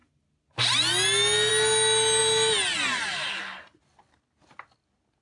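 Bissell PowerForce bagless upright vacuum cleaner's motor switched on: it spins up within a fraction of a second to a steady high whine, runs for about two seconds, then is switched off and winds down with a falling pitch over about a second.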